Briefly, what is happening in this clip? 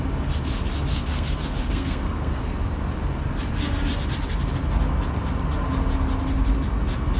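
Paintbrush loaded with acrylic paint stroking back and forth across sketchbook paper: a faint, quick, repeated scratchy rubbing.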